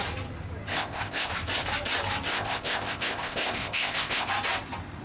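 A butcher's hand saw cutting through a leg of meat and bone in quick back-and-forth rasping strokes, which stop about five seconds in.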